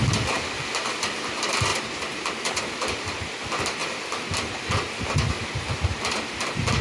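Heavy rain shower falling, a steady hiss with many sharp ticks of drops striking nearby hard surfaces at irregular intervals. Short, low, muffled thumps come several times.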